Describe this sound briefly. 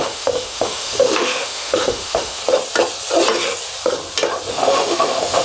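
Metal spoon stirring and scraping a thick spice masala around a non-stick kadai in repeated strokes, the masala sizzling in oil as freshly added chilli powder and coriander powder fry in it.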